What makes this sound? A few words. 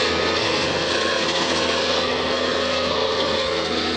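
tractor engine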